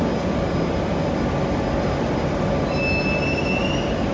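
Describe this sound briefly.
A Singapore MRT train on the North-South Line slowing down.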